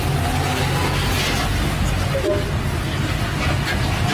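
Steady low rumble of street traffic, with a few short clicks above it.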